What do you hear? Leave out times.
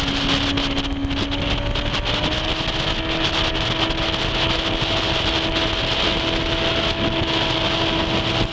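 A small boat's outboard motor running under way, with wind buffeting the microphone and water rushing past the hull.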